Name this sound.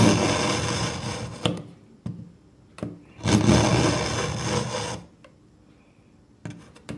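knife sharpener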